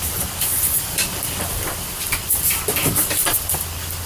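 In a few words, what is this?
room noise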